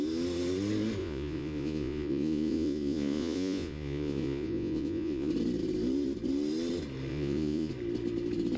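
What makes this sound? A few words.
dirt bike engine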